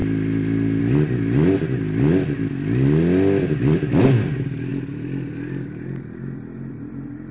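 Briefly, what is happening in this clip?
Suzuki GSX-R600 K7's inline-four engine, breathing through an aftermarket Danmoto carbon-fibre GP exhaust, starts up and settles into a steady idle.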